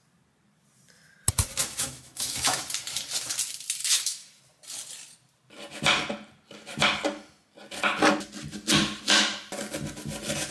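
Kitchen knife cutting potato and onion on a plastic cutting board: runs of quick chops and slices knocking on the board, starting about one and a half seconds in. A voice sounds briefly near the end.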